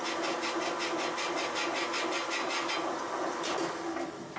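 Valve-seat machining machine running: a steady hum with a fast, even ticking, about six or seven beats a second. Two sharp clicks come about three and a half seconds in, after which the running sound fades away.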